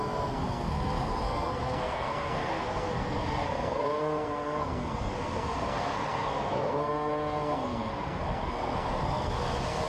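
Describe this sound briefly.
Go-kart engine revving up and falling back again and again as the kart accelerates along the straights and lifts off for the corners.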